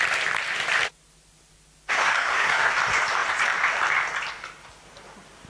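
Audience applauding at the end of a talk. The clapping breaks off abruptly for about a second near the start, comes back, and dies away about four and a half seconds in.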